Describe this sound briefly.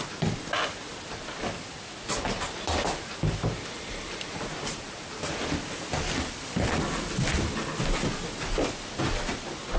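Scattered light knocks and clicks of someone moving about a room and handling things.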